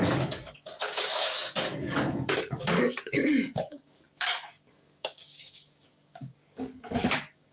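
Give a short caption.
Kitchen clatter: crockery, pans and cutlery knocking and clinking at irregular intervals, with a few short stretches of rushing noise.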